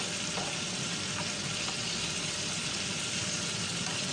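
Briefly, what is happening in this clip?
Turmeric, red chilli and curd gravy sizzling in a frying pan.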